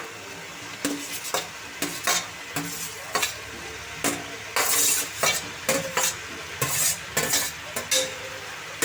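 Spoon scraping fried potato and pumpkin pieces out of a metal bowl into a kadai of masala: irregular metal clinks and scrapes, and the pieces dropping into the pan, over a faint sizzle.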